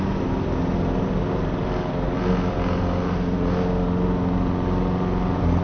Eckernförder Str., Kronshagen, Deutschland - Power mower noise
Infernal noise of two power mower. Zoom H6 recorder, xy capsule